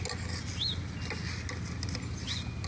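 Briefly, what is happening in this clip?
A metal spoon clinking against a stainless saucepan and a ceramic bowl as an egg is scooped out of hot water.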